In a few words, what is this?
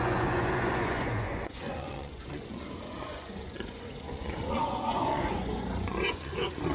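engine, pigs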